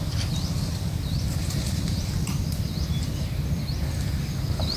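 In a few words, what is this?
ambience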